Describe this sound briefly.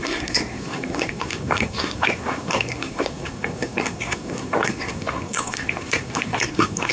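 Close-miked biting and chewing of a crisp, flaky mini croissant: a continuous, irregular run of sharp crunches and crackles as the layered pastry breaks up.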